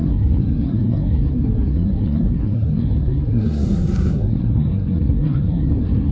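Steady, loud rumble of engine and airflow noise inside an Airbus A320's cabin on approach with flaps extended, heard at a window seat, with a brief hiss about three and a half seconds in.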